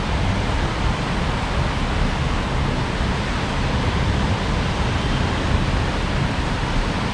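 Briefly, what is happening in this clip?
Steady rushing noise of heavy rain and wind, with traffic running on wet roads and wind buffeting the microphone.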